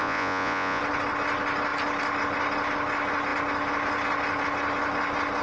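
An engine idling steadily nearby with a constant hum, and one light click about two seconds in.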